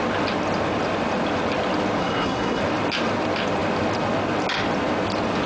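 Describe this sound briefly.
Short, irregular clicks and taps as a kitten paws and noses at a small thing on a hard windowsill.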